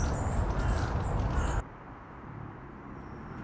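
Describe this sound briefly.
Outdoor nature ambience.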